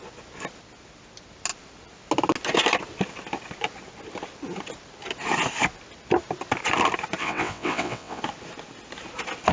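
Cardboard box and packaging of a headlight restoration kit being opened and unpacked by hand: irregular scraping and crackling of cardboard and paper in short bursts, starting about two seconds in, with a few sharp clicks near the end.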